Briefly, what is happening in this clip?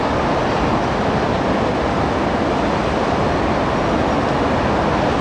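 Steady, even roar of road traffic from the surrounding elevated expressways, without any rise or fall.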